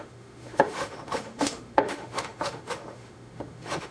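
A DEIK 8-inch stainless steel chef knife chopping onion on a wooden cutting board: quick, uneven chops about three a second as the blade rocks through the onion and knocks the board.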